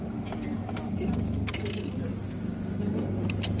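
Souvenir medal press machine running with a steady low motor hum, with sharp metallic clinks about a third of the way in and again near the end as the medal blank drops into the press and the pressed medal moves through.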